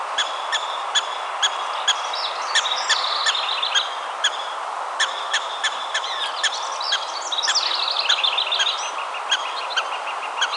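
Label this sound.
prairie dog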